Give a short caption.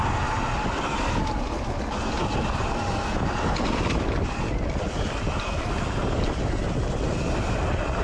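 Heavy wind buffeting on the microphone while riding a Sur Ron X electric dirt bike. Underneath, the electric motor's whine rises and falls faintly as the throttle changes.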